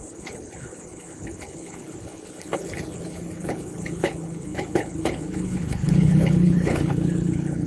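A motor vehicle's engine running close by, drawing nearer and getting louder about five and a half seconds in, with scattered sharp clicks throughout.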